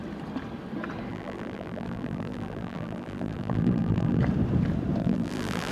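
Wind blowing on the microphone, gusting louder about three and a half seconds in, with a few faint ticks and knocks.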